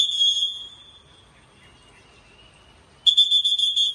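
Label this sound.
whistle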